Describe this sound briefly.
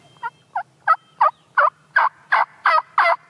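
Hen turkey yelping on a mouth call, meant to draw a gobbler in.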